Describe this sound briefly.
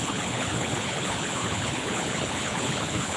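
Waterfall pouring into a rocky pool: a steady, unbroken rush of falling water.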